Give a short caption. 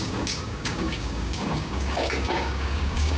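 Mustard seeds and other seasoning seeds spluttering in hot ghee in a small tempering ladle: irregular sharp pops and crackles.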